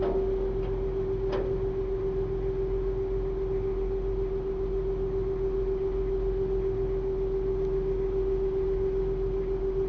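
Small river ferry's engine running with a steady, even hum. Two short knocks about a third of a second and nearly one and a half seconds in.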